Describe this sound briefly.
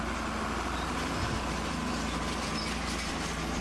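Tractor engine running steadily as it tows a Molehill Destroyer drag harrow at working speed, with faint clinks from the drag's chains and spring tines.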